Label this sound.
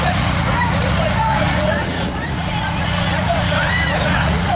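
lawnmower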